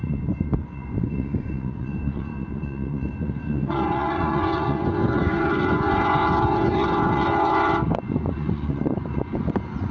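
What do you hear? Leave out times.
BNSF diesel locomotives' multi-note air horn sounds a long blast, a short one and another long one, the signal for the grade crossing ahead.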